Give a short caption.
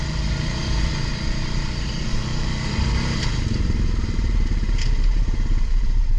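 Honda ATV's single-cylinder engine running while the quad is ridden over a dirt and sand trail, its pitch shifting as the throttle changes.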